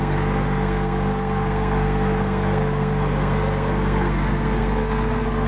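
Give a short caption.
An automatic atta chakki flour mill plant running: its stone grinding mills, cyclone blower and sifter make a loud, steady machine drone with a hum of several held tones.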